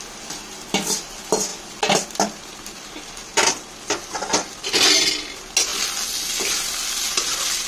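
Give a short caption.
Rice being stir-fried in a wok with a metal spatula: a steady sizzle with frequent sharp scrapes and clacks of the spatula against the pan.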